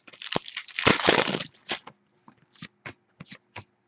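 Foil wrapper of a 2011 Prestige football card pack being torn open, a crinkling rip about a second in, followed by scattered light clicks as the cards are handled.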